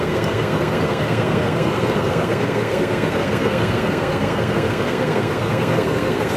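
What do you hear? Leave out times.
Battered strips frying in a commercial deep fryer: a steady sizzle and bubbling of hot oil.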